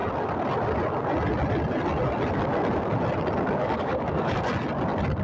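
Loud, steady rumbling wind noise buffeting the microphone, with no clear engine note.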